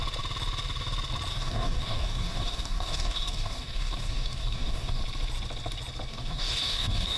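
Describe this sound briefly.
Two-wheel-drive off-road motorcycle's engine running under a continuous low rumble.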